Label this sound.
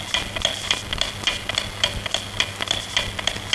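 ticking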